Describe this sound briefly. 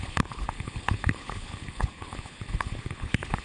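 Windsurf board planing over choppy water: a steady rush of water and wind, broken by rapid, irregular slaps of the hull on the chop.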